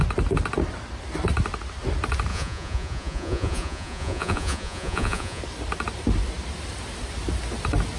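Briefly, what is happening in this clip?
Boots crunching through fresh snow.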